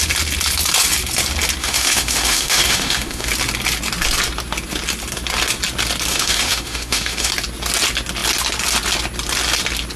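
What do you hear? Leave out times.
Plastic wrapper of a packaged 7 Days croissant crinkling as it is handled and pulled open.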